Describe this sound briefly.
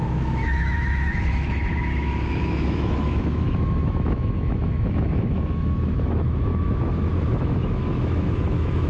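Rental go-kart engine running hard from the driver's seat, its pitch slowly rising and falling with speed through the corners.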